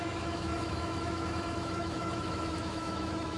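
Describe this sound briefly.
IMT 533 tractor's three-cylinder diesel running steadily under load, driving a PTO flail mulcher that is chopping grass. A steady whine holds over the engine and rotor noise throughout.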